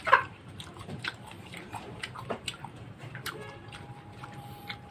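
A man chewing unripe soursop close to the microphone: wet smacking and clicking mouth sounds, with one loud wet mouth sound just after the start. The raw fruit is tough and chewy.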